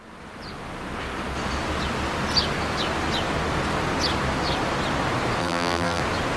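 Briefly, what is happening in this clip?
Small birds chirping, a scatter of short high chirps, over a steady low outdoor background rumble.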